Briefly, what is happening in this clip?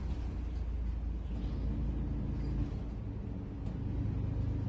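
Flxible Metro bus's Detroit Diesel engine running under way, heard inside the passenger cabin, with its exhaust tip missing.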